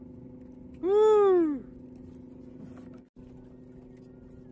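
Steady low hum of a small boat's engine idling, and about a second in a man's loud, drawn-out whoop that rises then falls in pitch. The sound cuts out briefly a little after three seconds.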